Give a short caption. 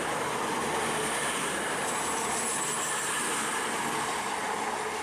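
CrossCountry Voyager diesel multiple unit running through the station.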